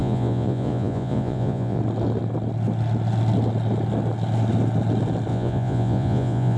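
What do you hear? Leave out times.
Tracked New Holland Clayson 1545-S combine harvester running steadily while harvesting rice: a steady low engine hum with its machinery running.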